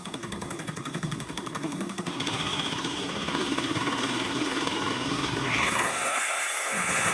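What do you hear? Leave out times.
Auto rickshaw engine sound running steadily with a rapid putter.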